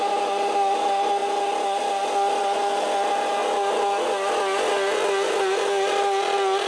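Modified garden tractor engine running hard at high revs while pulling a weight-transfer sled. The pitch holds steady at first, then wobbles up and down through the second half.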